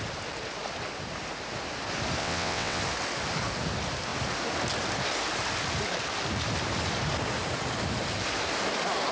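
Surf washing onto a sandy beach, with wind on the microphone.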